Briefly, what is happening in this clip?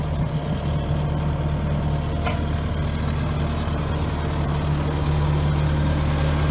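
The Kubota SVL75-2's 74 hp four-cylinder turbocharged diesel (Kubota V3800) running steadily with a low, even drone.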